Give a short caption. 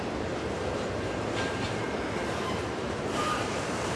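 Double-stack intermodal container train rolling past: a steady rumble and clatter of the well cars' steel wheels on the rails, with a faint high wheel squeal now and then.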